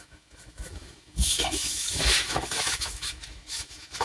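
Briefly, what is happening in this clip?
Paper and sticker sheets being handled.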